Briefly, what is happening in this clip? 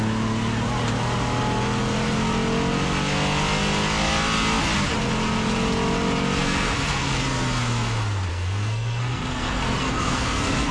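Alfa Romeo 156's 3.2-litre V6 race engine heard from inside the cockpit, running hard at racing speed. Its pitch keeps climbing and falling with the gear changes.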